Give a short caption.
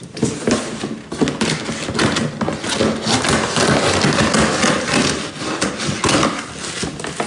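Scissors cutting through a cardboard shipping box.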